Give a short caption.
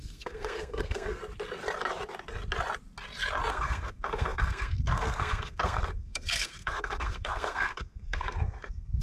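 A spoon scraping and stirring thick pirão (crab broth mixed with cassava flour) in a pot: repeated rasping strokes with short pauses, over a low rumble.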